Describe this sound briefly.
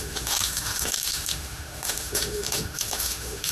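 Clear plastic zip-top bags filled with soil mix crinkling as they are handled and shifted.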